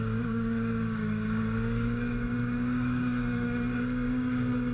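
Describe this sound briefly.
Suzuki GSX-R750 K1's inline-four engine at racing speed, its note rising and falling as it accelerates and brakes, with several quick gear changes, under a steady rush of wind.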